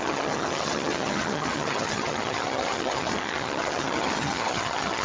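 Small sea waves washing and splashing against shoreline rocks, a steady wash of surf.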